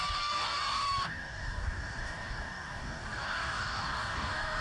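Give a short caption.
Small electric power tool motor: two brief blips.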